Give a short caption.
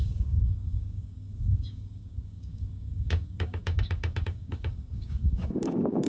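Side-cut can opener being cranked around the rim of an aerosol shellac can, clicking as it cuts through the metal.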